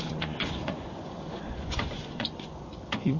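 Door of a 1966 Volkswagen Beetle being opened by hand: a sharp latch click at the start, then a few light clicks and knocks as it swings open.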